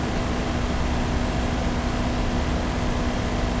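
Steady background hiss with a faint, steady low hum: room tone and microphone noise, with no other event.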